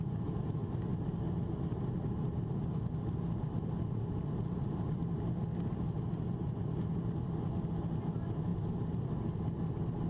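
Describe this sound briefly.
Steady low cabin roar inside a Boeing 777-300ER in its climb: airflow along the fuselage and its GE90-115B engines at climb thrust, heard through the cabin window.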